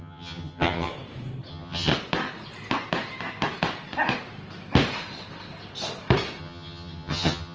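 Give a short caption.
Gloved punches and kicks landing on heavy punching bags in quick combinations: sharp, irregular thuds in clusters of two to five strikes.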